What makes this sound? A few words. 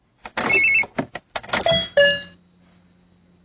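car starter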